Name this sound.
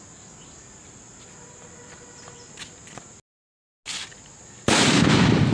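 firecracker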